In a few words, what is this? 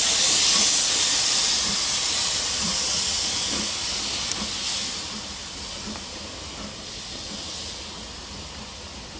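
steam locomotive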